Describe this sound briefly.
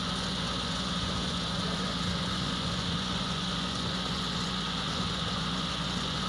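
Small farm tractor's engine running steadily while it drives a grass mulching machine through vineyard grass. The sound is constant.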